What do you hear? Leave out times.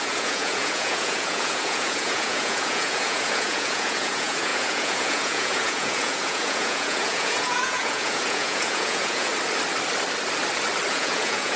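Heavy rain falling steadily on the leaves of banana and fruit trees, an even, unbroken hiss.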